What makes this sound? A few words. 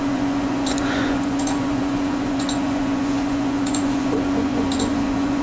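computer mouse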